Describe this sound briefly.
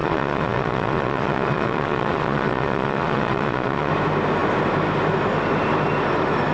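Steady cabin noise inside a KiHa 200 diesel railcar as it draws to a stop and stands with its engine running.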